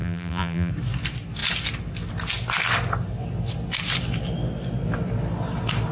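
Dry leaf litter crunching and crackling: about seven sharp, irregular crunches, the loudest around two and a half seconds in, over a low steady rumble.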